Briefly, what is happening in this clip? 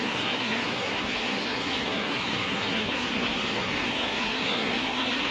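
Aquarium water running steadily: water splashing from the tank's overflow chute and an air-bubbler column fizzing, over a constant hum.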